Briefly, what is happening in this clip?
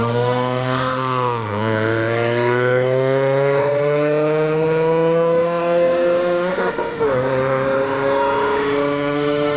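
Race car's engine accelerating hard out of a hairpin and up a hill climb. The revs climb through the gears.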